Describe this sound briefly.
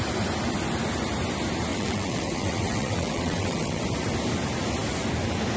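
Flood-swollen river water rushing through a barrage's gates and churning over its concrete apron: a steady, loud rush of turbulent water.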